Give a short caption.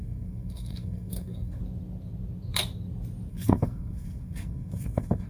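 Raw chicken thighs being put into a mixing bowl one piece after another.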